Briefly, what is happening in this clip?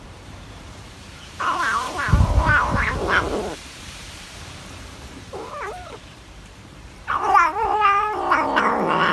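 Tabby cat vocalizing while eating cheese.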